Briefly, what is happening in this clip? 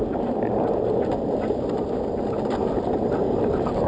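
Longboard wheels rolling on asphalt: a steady rumble.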